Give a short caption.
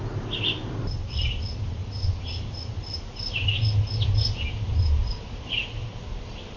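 Small songbirds chirping.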